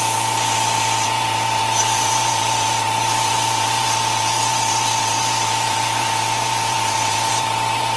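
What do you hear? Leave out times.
A small power tool running steadily at one constant pitch.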